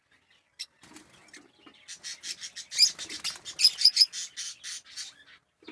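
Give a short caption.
Caged lovebirds calling: sharp, shrill chirps scattered throughout, with several bursts of rapid, dense chattering.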